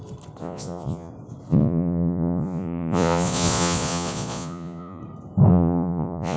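Aakash Rider sky-shot firework going off: a sudden bang about two seconds in, then a loud hiss lasting about a second and a half as it climbs trailing sparks, and another sharp bang near the end.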